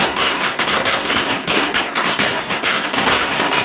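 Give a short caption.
A marching drum corps' field drums beating a fast, dense march cadence with sticks.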